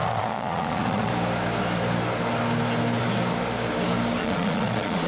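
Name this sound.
traffic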